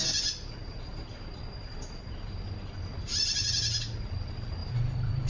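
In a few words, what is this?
prinia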